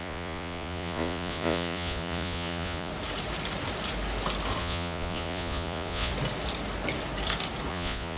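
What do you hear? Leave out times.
Metal kitchen shears snipping through a grilled horseshoe crab's shell and flesh: a run of irregular sharp clicks and crunches over a steady background rumble.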